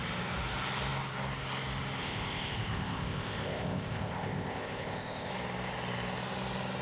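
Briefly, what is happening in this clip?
Pulling truck's diesel engine at full load, hauling a weight-transfer sled down the track.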